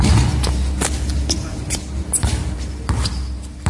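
Basketball bouncing on an outdoor concrete court as it is dribbled: several sharp bounces at uneven intervals, the loudest about a quarter second in, over a low steady hum.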